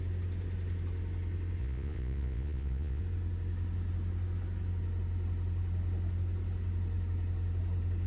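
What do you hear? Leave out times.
River cruiser's inboard diesel engine running steadily under way, an even deep drone heard from inside the wheelhouse.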